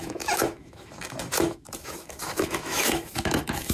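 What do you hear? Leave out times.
Paperboard box being opened by hand: the tuck-in end flap is worked loose and pulled out, with rubbing and scraping of the board and a string of sharp snaps.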